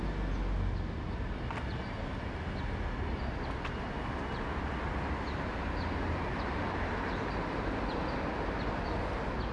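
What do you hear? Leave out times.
Steady road-traffic noise from a multi-lane street, with a deep rumble throughout.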